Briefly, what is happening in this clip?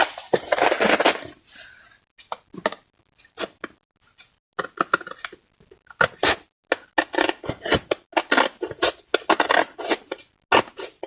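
Paper being trimmed with a blade guided along the edge of a vanity-case lid: faint runs of quick, scratchy cutting strokes in bursts.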